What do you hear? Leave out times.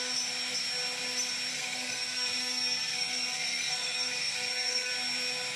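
CNC router spindle running at speed, its bit carving a wooden door panel: a steady high whine in several pitches over the hiss of the cut.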